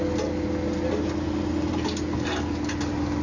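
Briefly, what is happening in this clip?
Komatsu skid steer's diesel engine running steadily under hydraulic load while the rotating screening bucket's drum turns, with scattered clicks and rattles of stones tumbling in the drum.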